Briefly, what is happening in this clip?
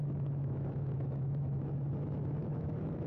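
A vehicle's engine running loud and steady while on the move, with wind on the microphone.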